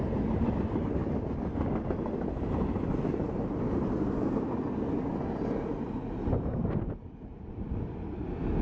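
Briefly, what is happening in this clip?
Freight train cars rolling past close by: a steady rumble with wheels clicking over rail joints.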